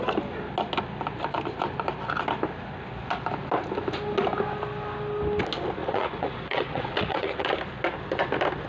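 Irregular clicks and knocks of hard plastic as a hand handles a toy car, turning its wheel and pressing at its dashboard. A short steady tone sounds a little before the middle.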